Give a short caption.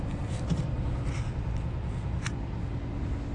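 Scania R-series truck's diesel engine running steadily at low revs, heard from inside the cab.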